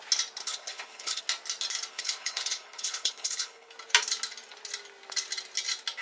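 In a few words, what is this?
metal parts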